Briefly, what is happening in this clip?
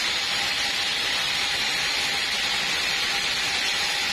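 Vertical band sawmill running steadily, its blade ripping lengthwise through a teak slab: an even, unbroken saw noise.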